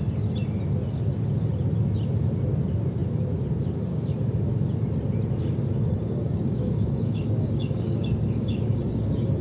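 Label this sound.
songbird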